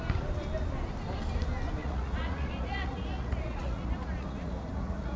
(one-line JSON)
{"title": "P.º de Los Quetzales, San Isidro, León, Gto., Mexico - A Wednesday afternoon at San Isidro Park.", "date": "2021-08-25 19:11:00", "description": "I made this recording on August 25th, 2021, at 7:11 p.m.\nI used a Tascam DR-05X with its built-in microphones and a Tascam WS-11 windshield.\nOriginal Recording:\nType: Stereo\nUn miércoles por la tarde en el Parque San Isidro.\nEsta grabación la hice el 25 de agosto de 2021 a las 19:11 horas.", "latitude": "21.10", "longitude": "-101.65", "altitude": "1801", "timezone": "America/Mexico_City"}